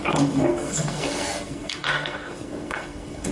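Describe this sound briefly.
Cotton muslin rustling as it is handled and pulled out from under the presser foot of an idle industrial sewing machine, in a few short scuffs, with several light clicks and knocks over a steady low hum.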